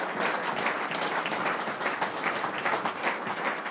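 Audience applauding: many hands clapping steadily, thick and unbroken.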